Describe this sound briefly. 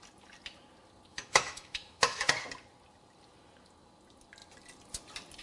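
Splashes and drips of water as yellow noodles are dropped into a pot of boiling water: a handful of short, sharp splashes at scattered moments.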